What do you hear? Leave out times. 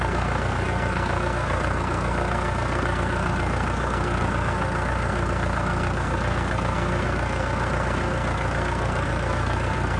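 Kubota MU4501 tractor's four-cylinder diesel engine running steadily, with a slow regular pulse in its low note.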